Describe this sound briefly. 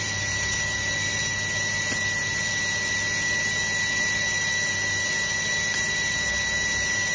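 A steady high-pitched whine over a low hum, with a couple of faint clicks from a plastic washing-machine inlet hose coupler being worked onto a tap by hand.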